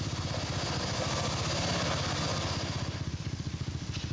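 Toyota Tacoma pickup's engine running at low speed under load as it crawls over rock, a loud, even pulsing. A gritty crackle, tyres on rock and dirt, for the first few seconds, and one sharp click about four seconds in.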